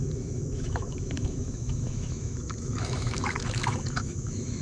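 Baitcasting reel being cranked quickly to bring in a small smallmouth bass: a steady fluttering low rumble of the reel and handling, with scattered sharp clicks and ticks around three to four seconds in.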